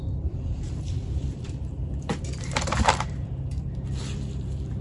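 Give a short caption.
Gloved hands drop handfuls of compost into a flexible plastic tub and work it around.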